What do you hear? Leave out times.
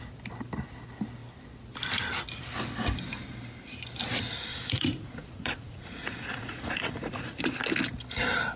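Small die-cast model cars being handled: quiet, scattered clicks and taps of metal and plastic.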